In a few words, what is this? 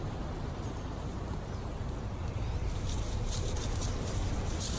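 leaves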